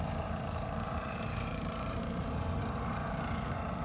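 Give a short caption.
Offshore racing catamaran's engines running hard as it accelerates away.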